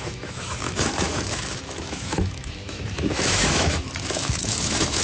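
Packaging being handled and opened: crinkling and tearing with scattered clicks and knocks, and a longer rustling burst about three and a half seconds in.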